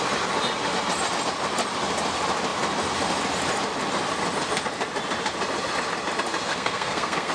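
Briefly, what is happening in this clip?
Passenger coaches rolling past close by.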